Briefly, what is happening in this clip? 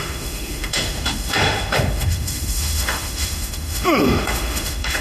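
Hand tools, sockets and wrenches, clinking and knocking as they are handled during work on a truck's front wheel hub: a dozen or so sharp metallic clicks scattered through.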